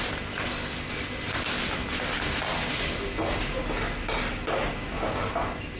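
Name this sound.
piping bag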